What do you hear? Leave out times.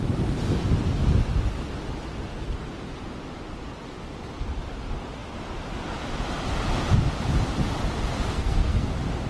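Rough sea waves breaking and washing over shoreline rocks.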